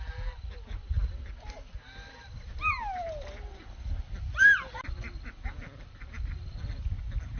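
Farm fowl calling: a few separate calls, one falling in pitch about three seconds in and the loudest just past the middle, over a low rumble.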